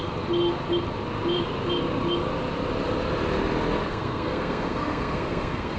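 A vehicle horn sounding in about six short beeps over the first two and a half seconds, over the steady running of a KTM Duke 125 motorcycle and traffic noise.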